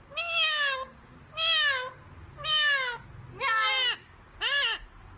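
A pet green parakeet giving a run of six drawn-out calls, about one a second, each rising briefly and then sliding down in pitch.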